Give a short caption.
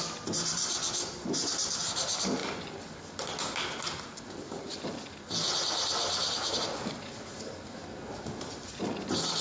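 Felt-tip markers scribbling on paper in several spells of rapid back-and-forth strokes as a flower is drawn and coloured in, with a few light clicks and taps between the spells. Faint.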